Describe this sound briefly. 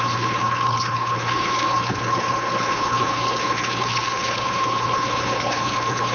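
SSI 600E slow-speed, high-torque dual-shaft shredder, electric-driven, running steadily as its shear knives cut through EPDM rubber door and windshield trim. Under a constant high whine and low hum from the drive comes a dense grinding noise, broken by scattered clicks.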